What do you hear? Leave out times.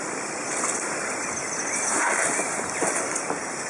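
Insects chirping in short, rapid pulsed trills against a steady background hiss, with a few sharp snaps.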